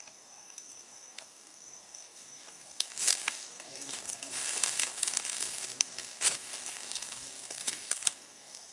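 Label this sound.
rustling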